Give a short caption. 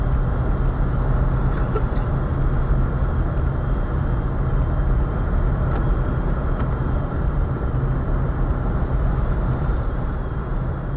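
Steady car cabin road noise at motorway speed on a wet road: tyre hiss over a low engine and drivetrain drone, heard through the dashcam's microphone.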